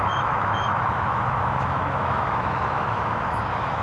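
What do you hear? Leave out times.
Distant radio-controlled model aeroplane flying aerobatics, its engine a steady faint drone.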